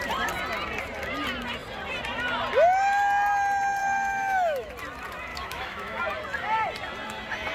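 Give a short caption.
Spectators in the stands talking and cheering.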